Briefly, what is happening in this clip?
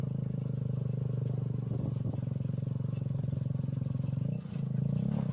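Suzuki Satria FU 150 single-cylinder four-stroke motorcycle engine in a homemade buggy, running steadily under way.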